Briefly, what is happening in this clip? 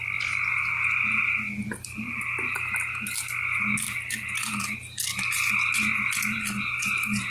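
A faint night chorus of frogs calling in overlapping pulses throughout. Scattered sharp clicks and crunches come from a raccoon eating cereal, cookies and popcorn off a wooden table.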